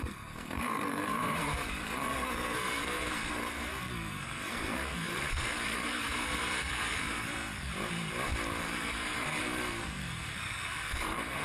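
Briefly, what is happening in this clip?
Motocross bike engine revving up and falling back again and again as it is ridden hard round a dirt track, heard from the rider's helmet with a rush of wind. Sharp knocks come now and then, several of them in quick succession.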